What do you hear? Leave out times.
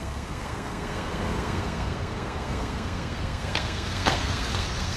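Skateboard wheels rolling on concrete, a steady rumbling noise broken by a few sharp clacks of the board.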